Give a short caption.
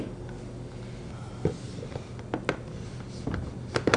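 A few faint, scattered clicks and taps as a flat-blade screwdriver and fingers turn the plastic quarter-turn fasteners on a dishwasher's lower access panel.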